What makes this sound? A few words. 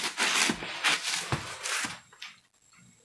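footsteps scuffing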